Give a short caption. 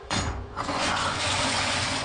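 Metal test pieces handled on a steel welding table: sheet and bar stock clinking and clanking.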